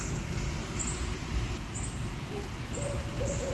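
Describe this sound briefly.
Steady low outdoor rumble.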